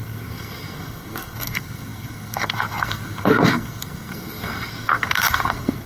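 Metallic clicks and clacks of a pistol-caliber carbine being handled and loaded at a bench: a knock about three seconds in, then a louder clatter of sharp strikes about five seconds in.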